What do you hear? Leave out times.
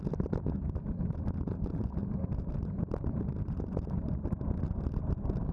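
Steady wind rush buffeting the camera's microphone while a mountain bike rolls fast, at about 30 km/h, down a dirt forest trail. Under the wind, the tyres and frame keep up a scatter of small rattles and clicks over the rough ground.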